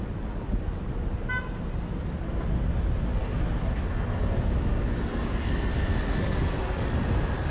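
Steady low outdoor rumble of wind and traffic noise, with one short, high-pitched toot about a second in.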